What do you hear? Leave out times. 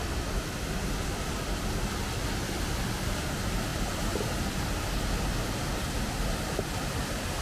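Waterfall on a rocky mountain stream.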